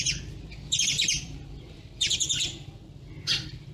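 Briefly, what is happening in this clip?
Birds chirping.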